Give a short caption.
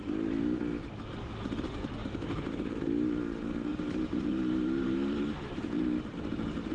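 KTM 300 XC-W two-stroke single-cylinder dirt bike engine, revving up and down as the throttle is worked on and off over the trail.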